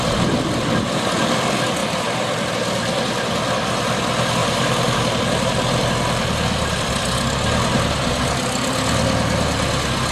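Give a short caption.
Schweizer 300C helicopter's four-cylinder Lycoming piston engine running steadily at idle on the ground, its main rotor turning slowly.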